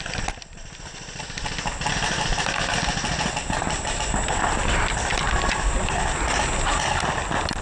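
Running footsteps crashing through woodland undergrowth, with leaves and brush rustling and irregular knocks and thumps.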